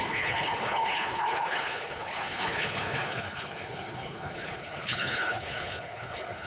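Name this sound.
jet airliner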